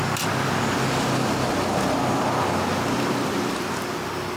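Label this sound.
vehicle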